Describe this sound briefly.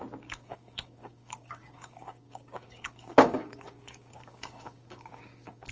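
Close-miked chewing of boiled white whelk (백고동) meat.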